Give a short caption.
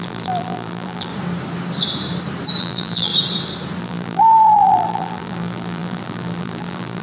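An owl hooting.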